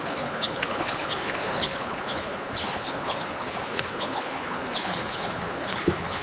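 Small birds chirping over and over, short high chirps scattered irregularly through steady outdoor background noise.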